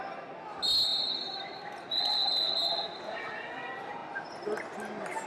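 Referee's whistle blowing twice in a large hall, with a short shrill blast about half a second in and a longer one of about a second soon after.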